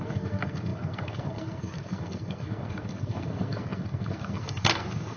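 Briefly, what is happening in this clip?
HHO (hydrogen-oxygen) gas from a 118-plate electrolysis cell running flat out, about 12 litres a minute, bubbling vigorously through water in a steady, rapid gurgle.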